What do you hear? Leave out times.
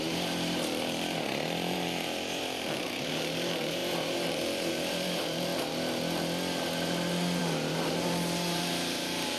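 Weed whacker (string trimmer) engine running steadily.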